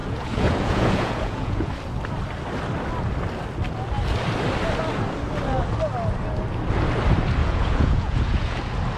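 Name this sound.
waves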